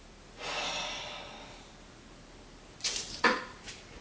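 A breathy whoosh about half a second in that fades over a second, then a quick cluster of sharp clicks and knocks near the end as an interior door is handled.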